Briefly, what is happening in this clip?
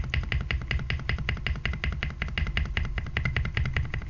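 Typing on a custom-built compact mechanical keyboard with lubed Blackberry Boba switches on a POM plate, gasket-mounted in a machined aluminium and brass case, with Kat Alpha keycaps.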